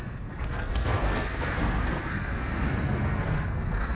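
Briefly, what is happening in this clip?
Wind buffeting a GoPro Hero 5's microphone at skiing speed, a loud steady rumble.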